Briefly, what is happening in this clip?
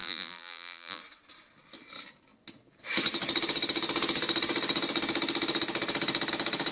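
Electric jackhammer breaking up a concrete slab, hammering in long runs broken by three short pauses.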